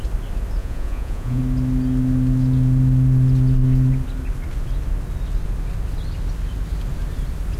Little rain, birds et siren
Field-recording, Rain